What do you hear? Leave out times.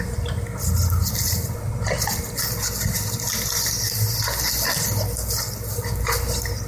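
A pit bull licking and chewing at burger leftovers in a paper wrapper: faint wet mouth clicks and smacks with soft rustling of the wrapper, scattered and irregular.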